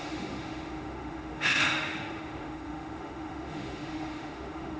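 A person takes one short, sharp breath about one and a half seconds in, with a fainter breath a little before the end. A steady low hum from the room runs underneath.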